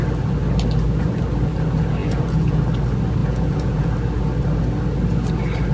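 Steady low mechanical hum from a room appliance, unchanging throughout, with a few faint light clicks and rustles of hands handling hair.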